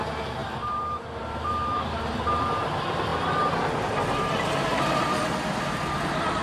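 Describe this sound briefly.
Heavy diesel engines of a bulldozer and dump truck working, the engine note rising and falling with load.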